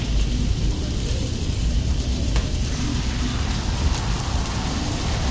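Steady sizzling and spitting of butter and shrimp frying on a hot teppanyaki flat-top griddle, as beaten egg is poured onto the plate.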